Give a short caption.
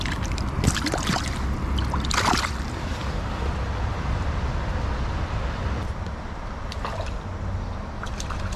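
Stream water trickling and gurgling, with a steady low rumble of wind on the microphone.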